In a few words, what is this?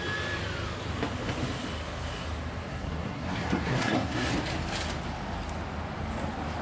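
train horn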